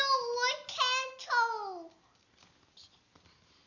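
A young child's high voice singing held, wordless notes that slide downward, for about two seconds. After that the voice stops and only faint small sounds remain.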